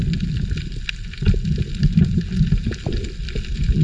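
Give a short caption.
Underwater sound through a camera housing while swimming over a coral reef.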